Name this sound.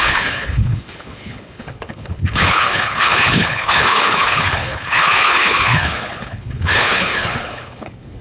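power tool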